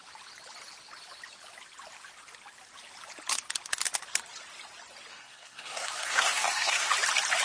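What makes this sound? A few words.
water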